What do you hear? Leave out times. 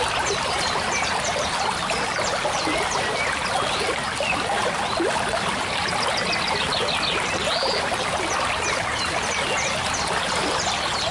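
Alcohol marker nib stroking and scratching across paper in repeated strokes, with short squeaky passages, over a steady hiss.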